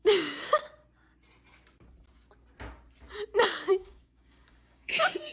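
Three short, high-pitched vocal outbursts, laughing or squealing rather than words, with quiet gaps between them.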